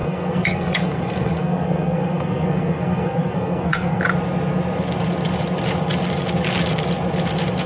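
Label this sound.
kitchen appliance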